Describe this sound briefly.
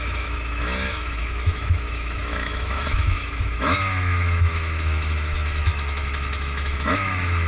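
Enduro motorcycle engine heard from the rider's helmet, revving up and falling back over and over as it works across rough terrain.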